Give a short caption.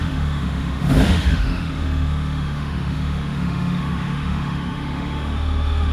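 Triumph Speed Triple R 1050's inline three-cylinder engine idling through Arrow aftermarket silencers.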